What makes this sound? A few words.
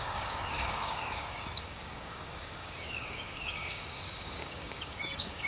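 turkey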